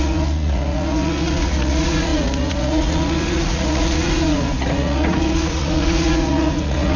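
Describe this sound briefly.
New Holland Kobelco E50.2 mini excavator's diesel engine running steadily.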